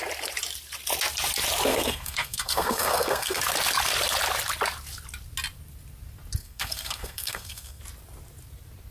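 A hooked crucian carp splashing at the water's surface as it is played and lifted out on a long pole rod, for about five seconds. A few light clicks and rustles follow as the fish is swung in and handled.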